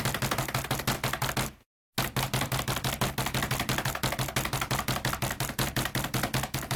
SR PELO RUNNING SOUND 2
I've created this funny sr pelo running sound. it's easy to create all you have to do is just slam your hands so many times as fast as you can to make it sound accurate.